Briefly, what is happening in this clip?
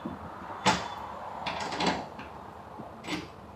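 Irregular knocks, clicks and short scrapes from hand work on a wooden box bed frame, its parts and fittings being handled and fitted.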